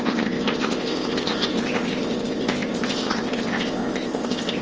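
Stuffed capsicums frying in hot mustard oil in a kadhai: a steady sizzle with scattered small crackles of spitting oil, while a small spoon turns them in the pan. A steady low hum runs underneath.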